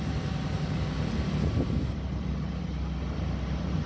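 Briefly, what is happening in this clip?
Diesel engine of a mini amphibious excavator running steadily as it works its boom and tracks.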